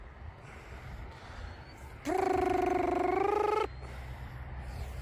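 A man's voice making a long rolled 'prrrr' trill, held for about a second and a half a little after midway, over a steady low rumble of wind on the microphone.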